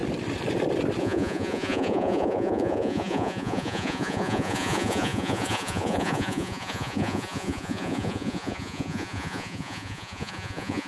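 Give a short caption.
Wind buffeting the microphone while a bicycle rolls along a bumpy dirt trail, with scattered knocks and rattles from the bike over the ruts.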